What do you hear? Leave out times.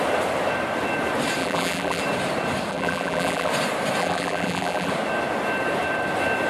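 A freight train of autorack cars rolling past at close range with a steady rumble and clatter of wheels on rail.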